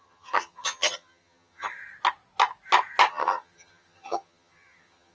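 An irregular run of about a dozen sharp clicks and knocks, most of them packed into the first half, with a rougher, rasping edge on some strokes.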